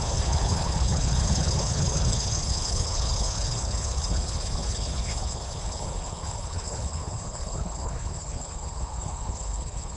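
Distant jet airliner's engine rumble, low and slowly fading as the aircraft moves away. Under it, insects keep up a steady high-pitched trill.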